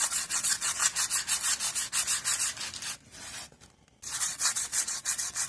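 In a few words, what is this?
sandpaper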